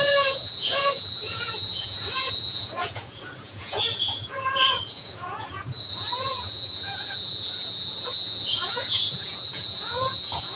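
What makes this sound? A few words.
puppy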